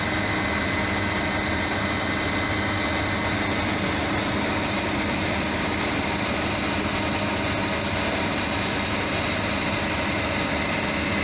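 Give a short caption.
Auger drilling rig running steadily: its diesel engine and the hydraulic drive of the screw auger give a loud, continuous machine drone.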